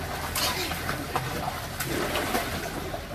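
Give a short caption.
Water splashing as children kick and stroke through a swimming pool, with several sharper splashes among the steady churn.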